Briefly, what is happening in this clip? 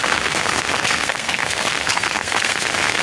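Steady rain falling on a surface: an even hiss of drops with many small, sharp taps throughout.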